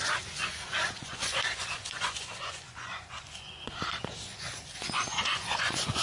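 American bully dogs breathing hard in short, quick, uneven breaths while they play, with a few sharp clicks, the clearest about three and a half seconds in.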